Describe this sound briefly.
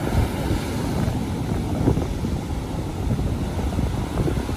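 Ocean waves breaking close to shore in a steady rush of surf, with wind rumbling on the microphone.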